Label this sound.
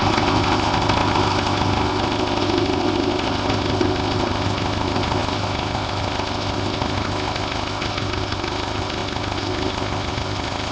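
tractor engine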